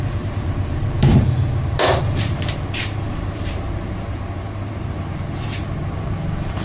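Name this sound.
spray bottle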